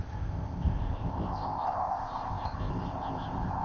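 Outdoor background noise: wind rumbling on the microphone, with a steady distant hum that swells from about one and a half seconds in.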